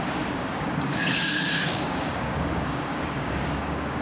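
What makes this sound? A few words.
fishing reel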